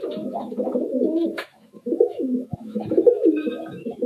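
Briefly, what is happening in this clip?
Domestic pigeons cooing, phrase after phrase with only short breaks. Several louder, fuller bursts stand out.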